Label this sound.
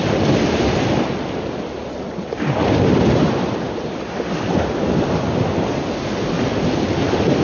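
rushing noise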